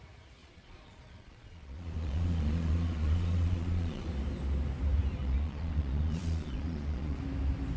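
An engine running close by: a low, steady rumble that comes in about two seconds in and holds.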